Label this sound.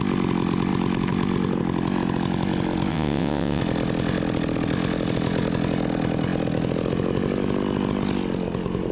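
chainsaw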